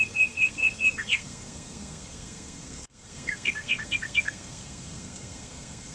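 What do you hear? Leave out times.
Rocky mountain stream running in a steady rush.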